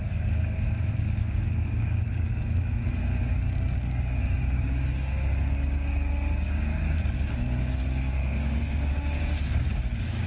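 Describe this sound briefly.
Motorcycle engine heard from an onboard camera at track speed, running hard with its pitch rising and falling several times, over steady wind noise.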